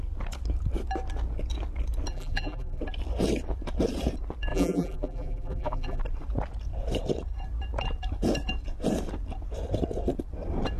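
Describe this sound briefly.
Close-miked eating: biting and chewing a pan-fried bun dipped in spicy sauce, with many sharp mouth clicks and crunchy, wet chewing, over a steady low hum.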